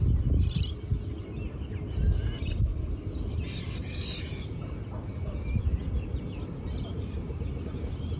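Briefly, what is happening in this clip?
Birds calling in short bursts several times, over a low rumble of wind on the microphone that swells in gusts.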